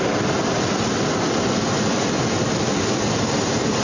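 Hot-air balloon's propane burner firing overhead, cutting in abruptly and holding loud and steady; the burn heats the air in the envelope as the basket lifts off the ground.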